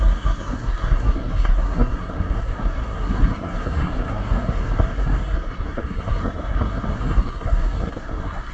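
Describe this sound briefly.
Hero XPulse 200's single-cylinder engine running continuously while the motorcycle is ridden, with wind buffeting the action camera's microphone. The loudness wavers but never drops out.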